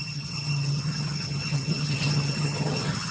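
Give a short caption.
Steady outdoor background: a low rumble like distant engine traffic under several thin, unbroken high-pitched tones like insects droning.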